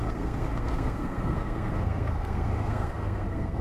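TVS Raider 125's single-cylinder engine running as the bike rolls along and slows to pull over to the roadside, with a loud, steady low rumble.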